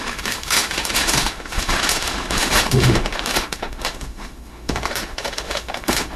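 Plastic anti-static bag crinkling and rustling in irregular bursts as it is pulled open and worked off a motherboard, with a sharp click about half a second in.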